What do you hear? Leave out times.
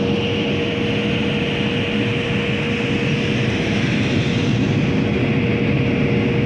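Hoover vacuum cleaner running, a steady motor hum under a rushing of air at the hose nozzle that swells and dips as the nozzle is drawn over shag carpet, sucking up loose debris.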